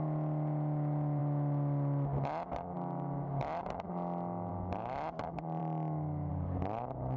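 Toyota GT86's flat-four engine through a catless Fi valvetronic exhaust with the valve open, filmed right at the tailpipe while driving. The exhaust note is held steady at first, then about two seconds in it falls and rises in pitch several times, with short rough noisy bursts at each change.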